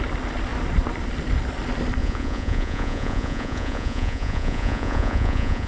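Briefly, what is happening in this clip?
Mountain bike rolling over a loose, gravelly dirt trail: a steady rumble of tyres on dirt and grit with the bike's rattle over the rough surface.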